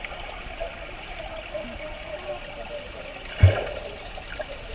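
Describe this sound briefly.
Muffled underwater sound of swimming-pool water heard through a submerged action camera.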